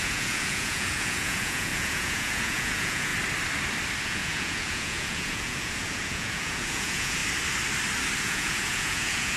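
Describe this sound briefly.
Mountain stream cascading over boulders in a rocky gorge.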